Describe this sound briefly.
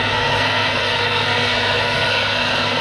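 John Deere 8345R tractor's six-cylinder diesel running steadily under load while pulling a disc cultivator through stubble, mixed with the noise of the implement working the soil.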